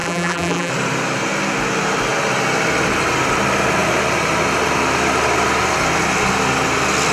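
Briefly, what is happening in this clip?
Diesel engine of a 2009 New Holland CR9070 combine running steadily as the machine drives past.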